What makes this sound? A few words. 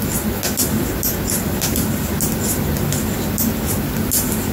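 knitting needles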